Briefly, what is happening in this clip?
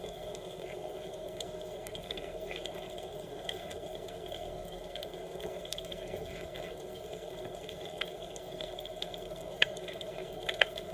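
Underwater sound picked up by a camera in harbour water: a steady muffled hum with a few fixed pitches, and scattered sharp clicks.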